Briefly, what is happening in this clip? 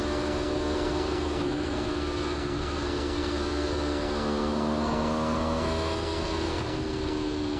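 Aprilia Tuono V4 Factory's V4 engine under way, its pitch climbing and falling over and over as the bike accelerates and slows, with sudden drops at the gear changes.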